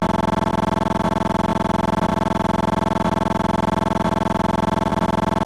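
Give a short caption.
A steady, unchanging hum made of several held tones, at a constant level throughout.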